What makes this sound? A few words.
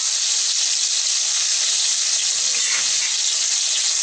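frying food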